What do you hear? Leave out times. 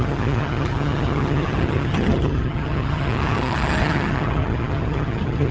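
Steady wind and road noise from a camera riding on a bicycle along a city street.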